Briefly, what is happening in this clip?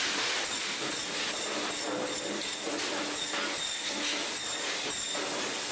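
Braher Medoc table band saw running and cutting fish: a steady hiss and whine from the blade.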